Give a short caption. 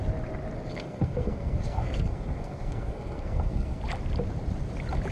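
Kayak paddle strokes dipping and splashing as the boat moves through flooded marsh grass, with scattered knocks and brushing from the paddle and hull and a low wind rumble on the microphone.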